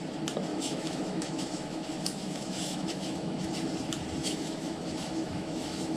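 Metal knitting needles clicking faintly and irregularly against each other as knit stitches are worked in thick yarn, over a steady low background hum.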